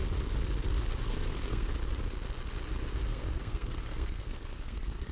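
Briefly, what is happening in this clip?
Wind buffeting the microphone in an open field, a continuous rumbling roar.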